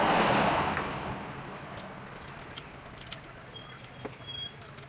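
A rushing noise fades away over the first two seconds. It is followed by scattered light clicks and taps as a 10mm T-wrench is set down and an engine's ignition coil is handled.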